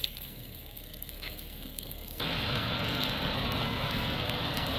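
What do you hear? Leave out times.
Dry grass fire crackling, with scattered sharp pops.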